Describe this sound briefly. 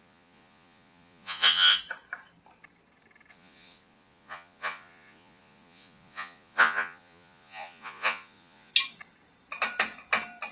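A metal spoon, a ceramic cup and a small metal idol clinking and tapping against a metal puja plate, in scattered short clinks, some ringing briefly.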